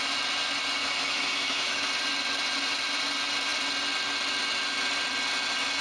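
Citizen L20 CNC Swiss lathe running with a steady hum and whine of its motors while the main tool slide is jogged.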